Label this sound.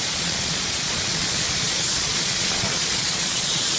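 thunderstorm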